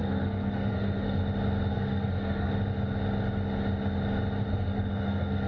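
Cirrus SR22's six-cylinder Continental piston engine and propeller droning steadily at climb power, heard from inside the cabin.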